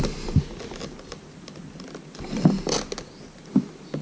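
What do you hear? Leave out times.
A cardboard product box and its clear plastic packaging being handled and opened by hand: irregular rustling, scraping and small knocks and clicks.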